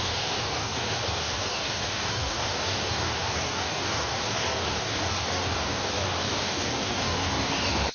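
Steady, loud rush of torrential rain and floodwater, with a deep rumble underneath. It drops away suddenly near the end.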